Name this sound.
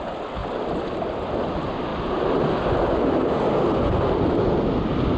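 surf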